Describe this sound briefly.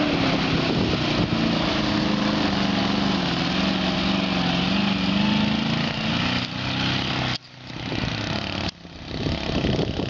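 Engine of a homemade all-wheel-drive low-pressure-tyre ATV revving up and down repeatedly as it is ridden through a wet field and mud puddles, with a few brief breaks in the sound.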